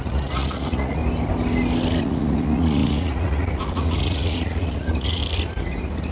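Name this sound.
footsteps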